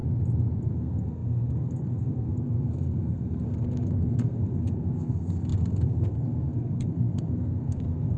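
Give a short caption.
Car driving, heard from inside the cabin: a steady low engine and road noise, with frequent small rattles and clicks throughout.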